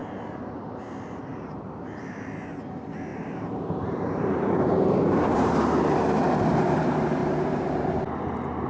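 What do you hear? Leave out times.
Road traffic going by.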